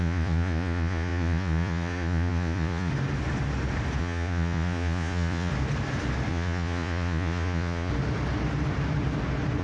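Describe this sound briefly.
Steady engine drone and road noise heard from inside a moving vehicle's cabin while it drives through a road tunnel, with an even low hum under the rushing noise.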